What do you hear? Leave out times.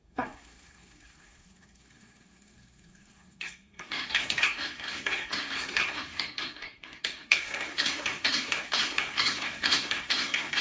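Homemade lever-and-spring magnet pedal-assist rig on a bicycle's rear wheel running: rapid metallic clicking and clattering from its aluminium arms, springs and chain.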